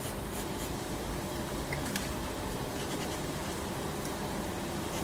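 Pencil drawing on paper: faint, scattered scratches from short strokes.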